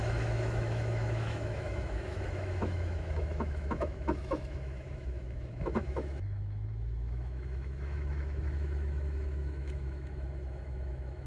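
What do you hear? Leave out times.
Low wind rumble buffeting a microphone moving fast downhill over snow.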